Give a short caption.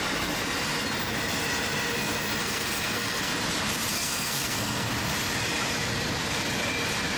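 Double-stack intermodal container train of well cars rolling past at track side: a steady rumble and clatter of steel wheels on the rails, with thin high wheel squeals coming and going.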